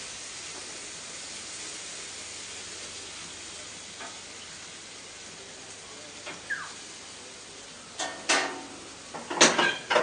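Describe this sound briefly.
Two rainbow lorikeets feeding, making a few short, sharp sounds over a steady hiss.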